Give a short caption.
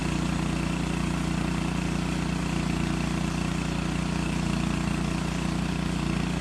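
Portable band sawmill's small gas engine running steadily under load as the band blade is pushed through a log.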